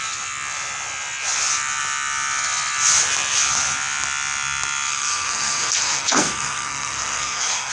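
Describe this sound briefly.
Electric hair clipper buzzing steadily as a small dog's fur is trimmed.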